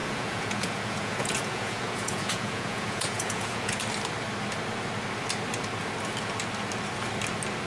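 Light, irregular clicks of a metal transfer tool against the knitting machine's needles and plastic needle bed as stitches are lifted and rehung by hand, roughly one every half second to second, with the loudest click about three seconds in. A steady faint hiss runs underneath.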